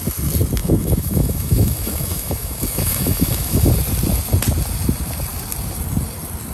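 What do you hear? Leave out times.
Gusty wind buffeting the microphone in an uneven low rumble.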